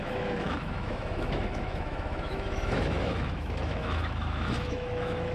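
Front-loader tractor engine running steadily close up, with a thin whine that comes and goes.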